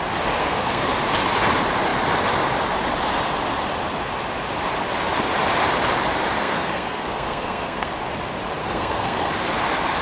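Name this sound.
sea waves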